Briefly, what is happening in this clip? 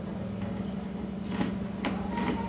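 A knife sawing horizontally through a chocolate sponge cake to split it into layers.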